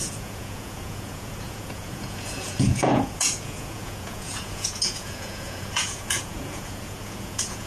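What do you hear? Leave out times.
Hands handling a paper explosion box and small wooden letter tiles.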